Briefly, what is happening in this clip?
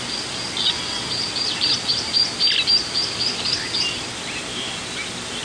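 Birds calling at a watering hole.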